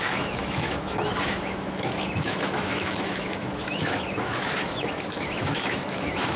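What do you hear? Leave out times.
Hands kneading soft, oiled yeast dough in a stainless steel bowl: faint, irregular squishing and slapping as the dough is pressed and turned.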